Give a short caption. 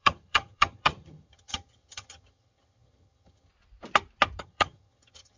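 Sharp knocks of a tool striking bamboo, in short clusters of several strikes with pauses between.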